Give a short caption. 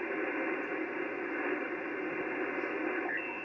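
HF amateur transceiver's receiver audio on the 80-metre band while the dial is tuned: steady band noise and static from the speaker with no station coming through.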